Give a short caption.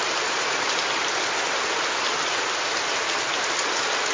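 Steady rain: an even hiss with faint scattered ticks of drops.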